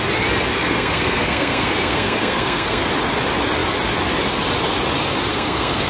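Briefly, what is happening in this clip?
Small jungle waterfall pouring over rock into a pool.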